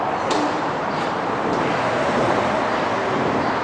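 A tennis serve: the racket strikes the ball with a sharp pop about half a second in, followed by fainter knocks a little later, over the steady noise of an indoor tennis hall.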